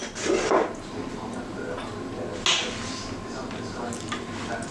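A metal spoon clinks against a glass mixing bowl with a short ring. A duller knock follows, then a sharp single click a couple of seconds later, as bowl and utensil are handled on a kitchen counter.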